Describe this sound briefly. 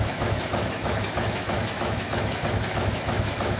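Paper blank punching machine for ice cream cone sleeves running steadily, a dense rapid mechanical clatter of the punching stroke.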